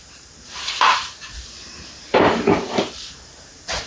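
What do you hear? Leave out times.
Handling noises with no motor running.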